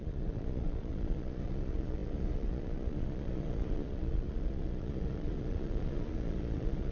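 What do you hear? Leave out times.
Motorcycle engine running at a steady cruise, its note rising and falling slightly, with wind rushing over the rider's microphone.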